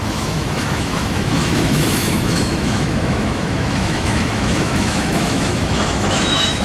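Freight cars, a tank car and covered hoppers, rolling past at close range: a steady rumble of steel wheels on rail with repeated clicking as the wheels cross rail joints.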